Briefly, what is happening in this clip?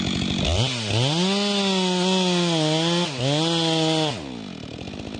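Two-stroke Stihl chainsaw cutting the face notch into a spruce trunk, its engine running at high revs under load.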